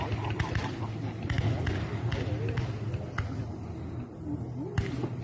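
Fireworks bursting at a distance: scattered sharp pops, several in the first three seconds, then a louder single bang about five seconds in.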